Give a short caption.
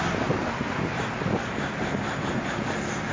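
Vehicle driving in traffic heard from inside the cabin: engine running with steady road noise.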